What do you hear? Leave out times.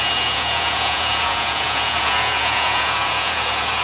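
Table saw running and cutting slowly through a thick cherry slab on a crosscut sled, the blade held back by the dense wood.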